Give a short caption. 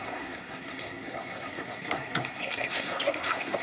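Wooden spoon stirring milky white sauce in a saucepan: liquid sloshing with irregular small scrapes of the spoon against the pan.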